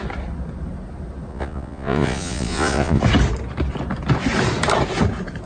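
Cardboard box being handled on a desk: quiet for about two seconds, then scattered scrapes and light knocks as it is turned over and handled, with fingers working at its pull tab near the end.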